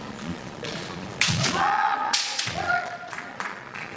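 Kendo exchange: sharp cracks of bamboo shinai strikes about one and a half seconds in and again about a second later, each with a long, held kiai shout from the fencers.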